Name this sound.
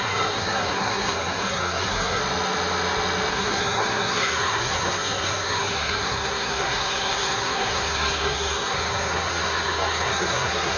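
thickness planer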